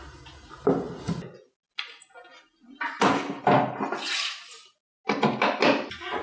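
Plastic clicks and knocks of cable plugs being handled: a power cable plugged into a power adapter, then a mains plug pushed into a power strip. There is a sharp click about a second in, a longer clatter around the middle, and a quick run of clicks near the end.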